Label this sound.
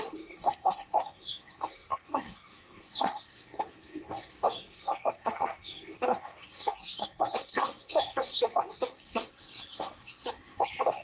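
chicken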